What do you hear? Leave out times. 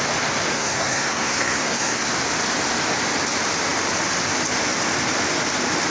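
Rain pouring steadily: an even, unbroken hiss of drops hitting the street and a wet ledge just outside the window.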